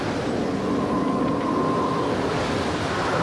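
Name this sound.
rushing noise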